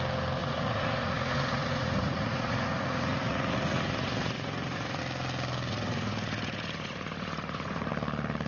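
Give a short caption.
Velocity canard kitplane's piston engine and pusher propeller running steadily as the plane rolls along the runway.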